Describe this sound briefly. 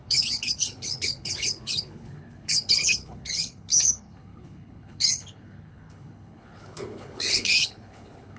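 Rosy-faced (peach-faced) lovebirds chirping and squawking: many short, sharp, high-pitched calls in irregular rapid clusters, with brief pauses between them.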